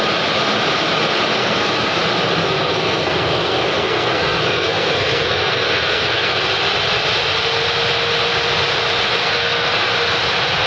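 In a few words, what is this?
jet engine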